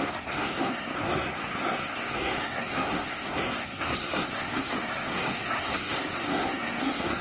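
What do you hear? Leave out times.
Pressure washer jet hissing steadily as it sprays a white picket fence, blasting green algae off the boards.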